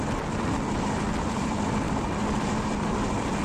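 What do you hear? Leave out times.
Steady, loud running noise of the West Bengal Sampark Kranti Superfast Express at speed, heard from an open window of one of its coaches.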